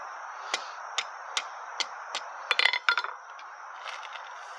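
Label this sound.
hammer on anvil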